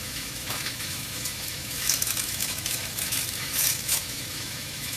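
Frozen pork roast sizzling steadily as it sears in hot ghee in an Instant Pot on sauté, with a few sharper crackles. Along with it, the dry crinkle of papery onion skin being peeled by hand.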